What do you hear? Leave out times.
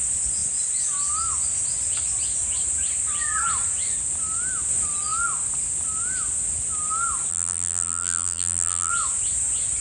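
Outdoor birdsong and insects.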